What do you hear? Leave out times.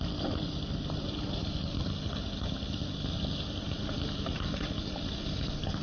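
Lamb sweetbreads and lamb chops frying in oil and butter in a frying pan: the fat sizzles and spits with irregular pops and crackles, over a faint steady hum.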